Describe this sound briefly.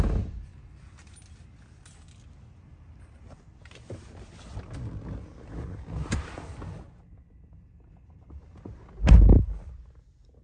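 Keys jangling and clicking in scattered bursts, with two loud thuds.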